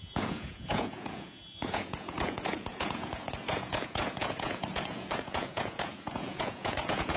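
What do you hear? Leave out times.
Celebratory gunfire from several rifles fired into the air. A few single shots come first.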